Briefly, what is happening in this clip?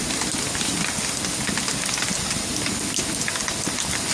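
Campfire burned down to glowing embers and charred sticks, crackling faintly: irregular sharp pops and ticks over a soft hiss.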